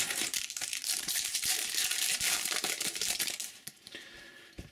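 Crinkling and rustling of Topps Match Attax trading cards handled by hand, full of small clicks, for about three and a half seconds before it fades.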